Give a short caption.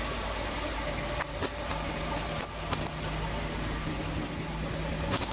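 Car engine running low as a tyre rolls slowly over objects and crushes them.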